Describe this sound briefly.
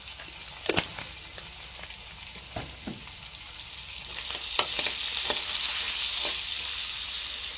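Chopped onion and green chilli sizzling in hot oil in a metal kadhai, stirred with a steel ladle that clinks and scrapes against the pan several times.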